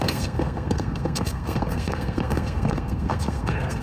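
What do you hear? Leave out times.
Tennis ball struck by rackets and bouncing on a hard court during a doubles point.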